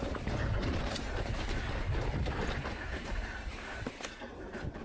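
Mountain bike rolling fast down a dirt singletrack: tyres running over dirt, roots and rocks, and the bike rattling with many small knocks. It is loudest over the first few seconds and eases somewhat after.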